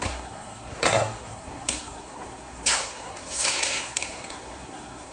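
Kitchen clatter: about six short clicks and knocks, the loudest a little over half a second in, over a steady hiss.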